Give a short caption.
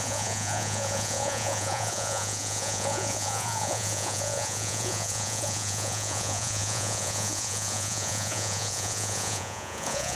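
Farm tractor engine running steadily under load during a tractor pull.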